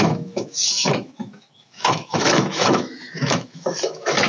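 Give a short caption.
Irregular metallic clunks, knocks and scrapes of a Mustang exhaust header being manoeuvred up into place under a 1994 Ford F150, struggling to fit.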